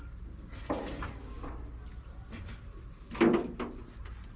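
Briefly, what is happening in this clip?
A large metal ladle scraping and knocking in a big cooking pot of simmering broth, three separate strokes over a steady low rumble.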